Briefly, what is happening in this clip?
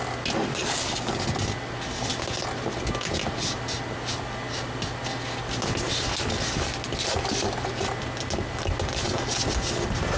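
Thick coloured drawing paper being folded and creased by hand: irregular rustling with crisp little taps as folds are pressed flat.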